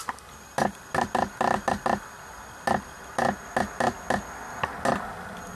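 Irregular sharp clicks and light knocks, about a dozen in a few seconds, from handling the video camera as it zooms in on a close-up.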